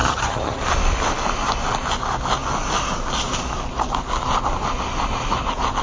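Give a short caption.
Toothbrush scrubbing teeth: a run of quick, irregular scratchy brushing strokes.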